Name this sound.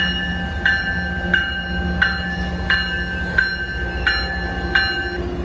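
locomotive bell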